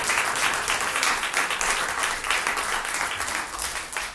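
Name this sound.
audience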